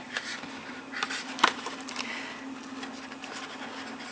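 Paper card and cardstock being handled: soft rustling and scattered small taps as a ribbon is threaded through punched holes, with one louder tap about one and a half seconds in. A faint steady hum runs underneath.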